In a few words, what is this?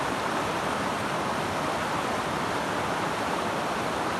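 stream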